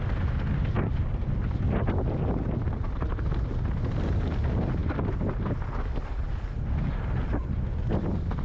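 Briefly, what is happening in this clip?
Wind buffeting a helmet-mounted camera microphone on a fast mountain bike descent, with tyres running over a loose gravel and dirt trail and the bike knocking and rattling over bumps.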